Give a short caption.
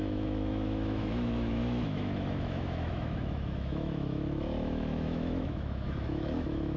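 Off-road dirt bike engine, loud and close, revving up and falling back again and again.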